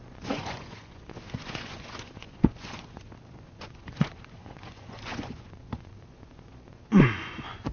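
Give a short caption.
Paper bag and packets rustling as food is unpacked on a table, with scattered light knocks and clicks of things being handled.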